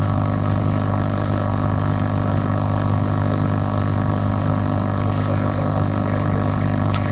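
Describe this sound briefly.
Steady electrical hum with a buzzing row of overtones, typical of mains hum in a microphone and sound-system line.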